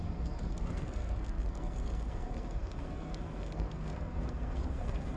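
Riding a bicycle along a city street: a steady low rumble of wind on the microphone and tyres on the road, with scattered light clicks and rattles.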